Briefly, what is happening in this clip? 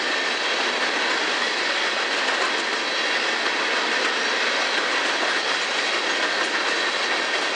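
Empty coal cars of a freight train rolling past: a steady clatter of steel wheels on rail with clickety-clack over the joints and a faint steady high squeal.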